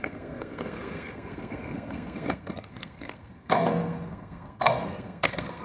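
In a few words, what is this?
inline skates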